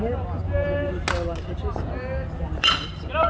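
A single sharp ping of a metal baseball bat striking a pitched ball, about three seconds in, with spectators' voices rising right after.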